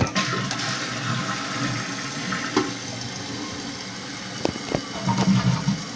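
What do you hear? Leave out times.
2001 Eljer Savoy toilet flushing with its tank lid off: water rushes out of the tank through the open flapper.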